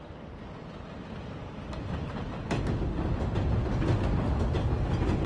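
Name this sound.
subway train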